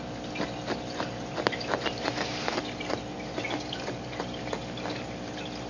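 A ferret digging at carpet under a sofa with its front claws: faint, irregular scratches and clicks, over a steady hum.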